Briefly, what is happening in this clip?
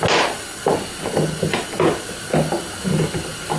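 Scattered small plastic clicks and knocks as the air filter cover of a Predator 3500 inverter generator is worked loose from its clamp.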